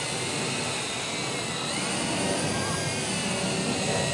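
Quadcopter drone flying overhead, its propellers giving a steady high-pitched whine that rises in pitch and gets a little louder about two seconds in.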